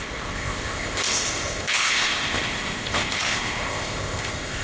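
A few sharp slaps of drill rifles being struck by hand during exhibition rifle drill, spaced unevenly, the loudest about two seconds in and ringing briefly in a large hall.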